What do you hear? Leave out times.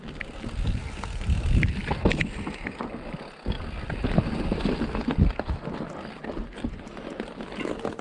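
Mountain bike rolling down rocky, rooty dirt singletrack: tyres crunching over rock and roots, with the bike rattling and knocking at each bump. Several harder knocks stand out.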